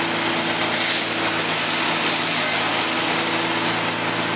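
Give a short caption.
Plasser 09-32 CSM track tamping machine running.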